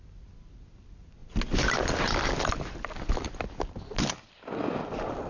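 Sudden loud rustling and knocking of clothing and gear as the hunter turns in the kayak and shoulders a shotgun. A single sharp crack comes about three and a half seconds in.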